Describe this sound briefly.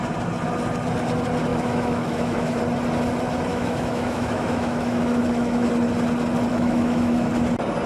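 Heavy farm machinery at work.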